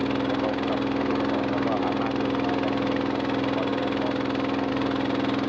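Small boat's engine running steadily at an even pitch as the boat moves through flood water.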